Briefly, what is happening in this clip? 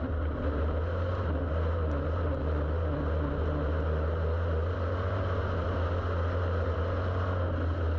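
Dirt-track race car's engine running hard at racing speed, heard from inside the cockpit as a loud, steady drone with a few slight dips.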